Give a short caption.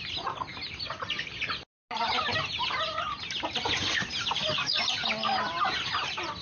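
A flock of chickens feeding: a continuous chorus of high-pitched chick peeping mixed with hens clucking.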